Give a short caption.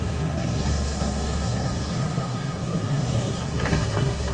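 SANY SY350 crawler excavator's diesel engine running steadily, with spells of scraping and clattering as the bucket digs into rocky soil.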